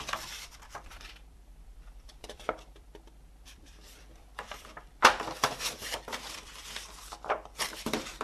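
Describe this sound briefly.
Handling of a folded paper lyric sheet and a cardboard CD sleeve: paper rustling, rubbing and crinkling as it is folded.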